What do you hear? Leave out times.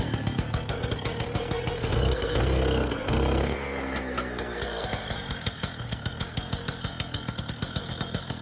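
Stihl TS 800 cut-off saw's two-stroke engine being pull-started: several short pulls with gaps between them.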